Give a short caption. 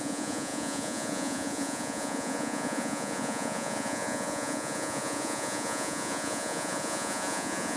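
CLAAS Lexion 570+ combine harvester running while cutting wheat: a steady machine noise of engine and threshing gear with several held tones.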